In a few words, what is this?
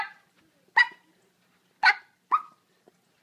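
animal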